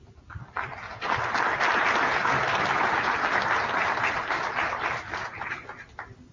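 Audience applauding. The clapping builds up about half a second in, holds steady, and stops near the end.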